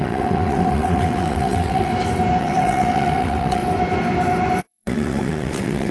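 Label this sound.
passenger train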